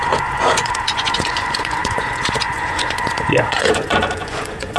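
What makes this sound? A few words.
wood fire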